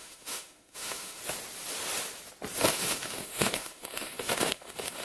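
Plastic shopping bag crinkling and rustling unevenly as hands rummage through it.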